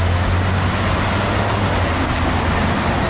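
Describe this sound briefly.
Steady background hum of distant road traffic heard outdoors.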